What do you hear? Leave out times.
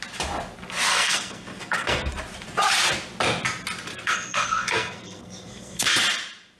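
Pneumatic nail gun firing nails into a glued mitered crown-molding corner.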